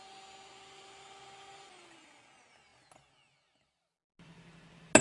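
Electric hand mixer with wire beaters whirring faintly in egg whites being whipped for meringue, then winding down and stopping about two seconds in. After a silent gap, a single sharp click near the end.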